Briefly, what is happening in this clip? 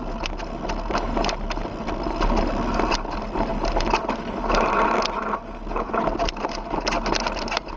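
A mountain bike rattling and clattering down a rough, rocky dirt trail, heard through a mounted action camera: a dense run of knocks, with a rapid mechanical buzz that swells and fades and a steady low rumble underneath.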